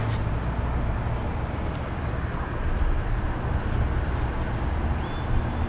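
Steady low hum and rumble of rooftop background noise, with several faint, very high, short chirps scattered through it.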